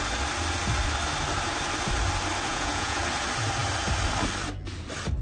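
A power tool running with a steady, loud hiss, stopping abruptly about four and a half seconds in.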